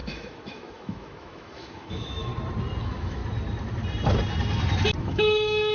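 Street traffic heard from inside a moving autorickshaw: a steady low rumble from about one and a half seconds in, a knock about three and a half seconds in, and a vehicle horn honking one long steady note near the end.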